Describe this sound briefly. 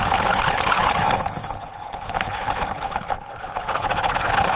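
Plastic toy remote-control car driving over dirt, its motor and gears whirring steadily with the body rattling, heard from a camera mounted on the car.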